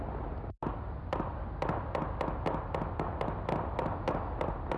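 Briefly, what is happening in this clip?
Gunfire recorded by a ShotSpotter street sensor: a handgun converted to fully automatic fire shoots two rapid bursts.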